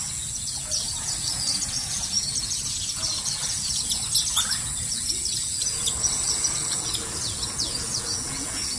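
Small birds chirping in many short, quick calls over a steady high-pitched insect drone.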